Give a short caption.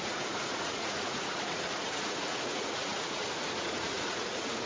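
Steady rush of a forest stream: running water making an even, unbroken hiss.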